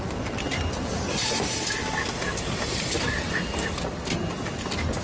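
Automatic paper box-making machine running: a steady mechanical clatter with scattered clicks, with background voices of a crowded exhibition hall.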